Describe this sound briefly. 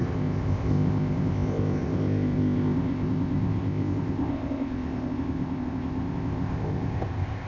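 Road traffic on a busy freeway.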